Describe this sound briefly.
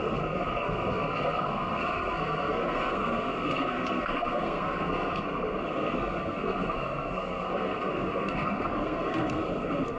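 Underwater pool ambience picked up by a submerged camera: a steady, muffled rushing noise with a few faint scattered clicks.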